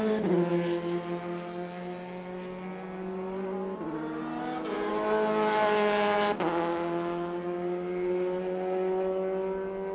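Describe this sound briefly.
Electric motors of Kyosho dNaNo 1/32-scale micro RC race cars whining as the cars lap. The pitch rises as they accelerate and drops sharply each time the throttle is released.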